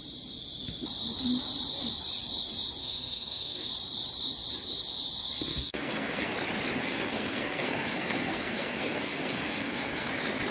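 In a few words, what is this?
insects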